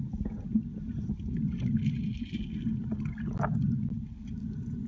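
Muffled low underwater rumble of water moving around the camera, with scattered faint clicks and crackles.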